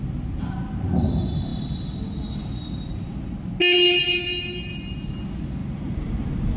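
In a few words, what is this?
motorcycle horn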